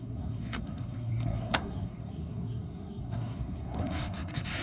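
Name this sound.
ratchet wrench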